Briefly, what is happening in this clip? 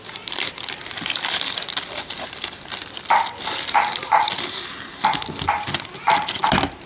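Clear plastic bag crinkling and rustling as a foam toy airplane is pulled out of it and handled, with a few sharp clicks.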